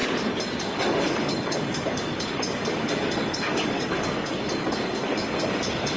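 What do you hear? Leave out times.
Freight cars rolling over a road crossing: a steady rumble of steel wheels on rail.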